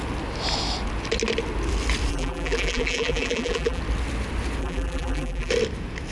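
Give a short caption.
Used syringes and needle parts being picked out of leaf litter and dropped into a plastic sharps bin, giving several short clattering rattles with plastic-bag rustling in between, over a steady low rumble.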